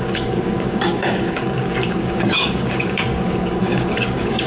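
Steak knives and forks clinking and scraping on dinner plates as steak is cut: a few short separate clicks over a faint steady hum.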